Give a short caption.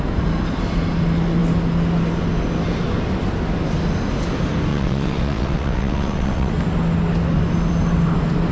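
City traffic noise: a steady wash of road sound with a low, steady engine-like hum that drops out briefly now and then.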